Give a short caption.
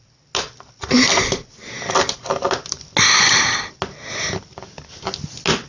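Hands prying open and handling a small plastic Play-Doh Surprise Basket: irregular plastic clicks, crackles and scrunching.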